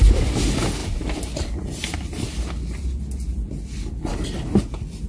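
Rummaging through a fabric bag: a dull thump a moment after the start, then faint rustling and handling, and a light knock near the end.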